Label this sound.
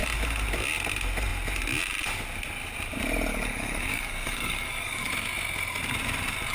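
dirt bike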